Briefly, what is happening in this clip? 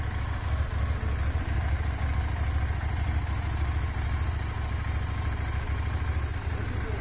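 CFMOTO 800MT's 799cc parallel-twin engine idling steadily, a constant low hum with no revving.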